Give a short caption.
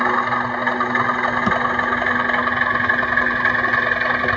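Gulls calling repeatedly over a steady mechanical drone.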